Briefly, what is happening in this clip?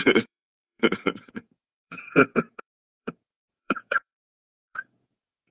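A man laughing: bursts of pulsed laughter that grow shorter and further apart and trail off.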